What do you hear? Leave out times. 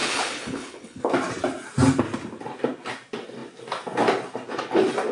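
Clear plastic display case and the crinkly plastic wrap inside it being opened and handled.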